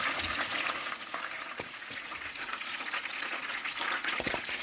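Batter-coated shrimp deep-frying in a pan of hot oil: a steady crackling sizzle, with a few light knocks.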